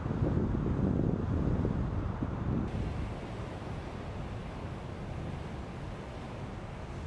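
Heavy surf breaking over rocks, loudest in the first three seconds, then a steady wash of foaming sea.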